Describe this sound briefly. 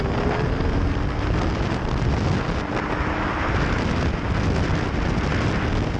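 Motorcycle engine pulling at road speed.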